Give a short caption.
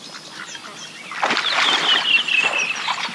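Great crested grebes calling: a string of short, high, falling piping notes, typical of a juvenile begging from its parent.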